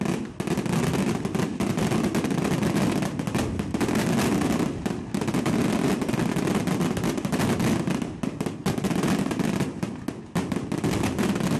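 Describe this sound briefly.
Fireworks display: aerial shells bursting in rapid succession.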